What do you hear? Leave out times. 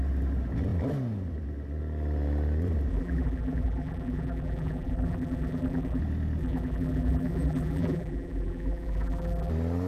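The motorcycle's own engine, heard up close: it winds down as the bike slows, settles into a low steady idle.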